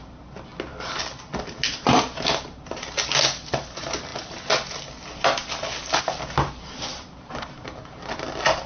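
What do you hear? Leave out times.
Plastic shrink-wrap and cardboard packaging of a sealed hockey card box being peeled, torn and crinkled open by hand, with irregular crinkles, rips and taps.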